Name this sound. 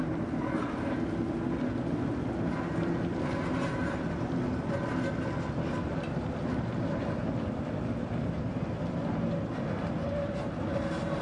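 diesel locomotive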